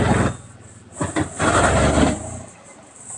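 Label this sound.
jeep engine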